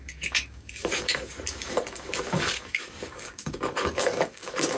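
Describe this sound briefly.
A cardboard box being opened by hand.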